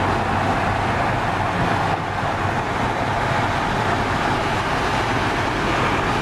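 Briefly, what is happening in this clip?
Steady road noise heard from inside a moving car's cabin: tyre and engine hum with no sudden events.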